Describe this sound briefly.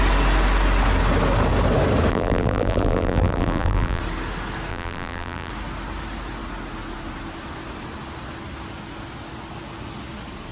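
An SUV drives past close by on the asphalt road.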